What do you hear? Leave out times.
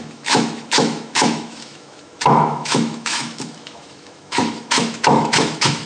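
Cleaver chopping fresh leaves on a wooden chopping board.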